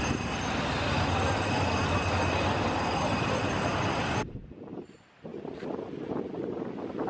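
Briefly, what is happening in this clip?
Loud, steady road traffic on a busy city street.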